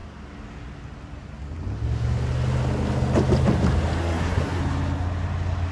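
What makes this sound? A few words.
engine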